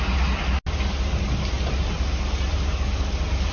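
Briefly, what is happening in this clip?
Steady hiss of freezing rain falling on ice-coated trees and road, over a low steady rumble.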